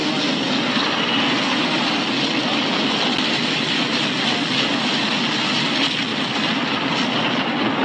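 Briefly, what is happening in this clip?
Rocket engine roar at launch.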